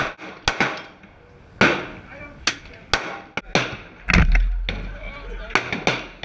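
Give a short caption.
Gunshots from several firearms, pistol and rifle among them.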